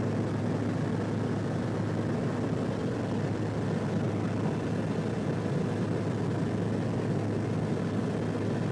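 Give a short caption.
Tecnam P92 light aircraft's piston engine and propeller running steadily at cruise power, heard from inside the cockpit as a loud, constant drone with a low hum under it.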